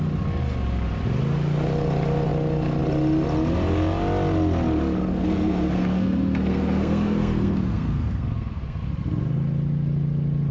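ATV engine running under a rider, its pitch rising and falling through a rev in the middle, then holding steady before dropping off near the end.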